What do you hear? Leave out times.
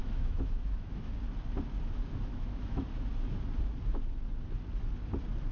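Heavy rain pattering and ticking on a moving car's windshield and roof over a steady low road rumble, heard from inside the car.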